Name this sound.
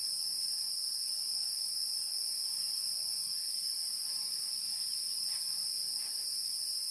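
insects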